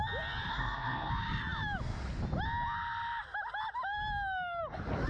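Riders screaming as the Slingshot reverse-bungee ride launches them: two long, high-pitched screams, the second breaking up and sliding down in pitch at its end. A steady low rumble of wind buffets the microphone underneath.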